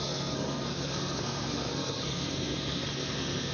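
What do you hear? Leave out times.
Heavy truck's diesel engine held at steady high revs under load.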